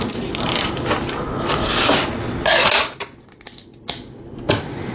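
LEGO plastic pieces being handled on a tabletop: scattered clicks and rattles of bricks and plates, loudest about three seconds in.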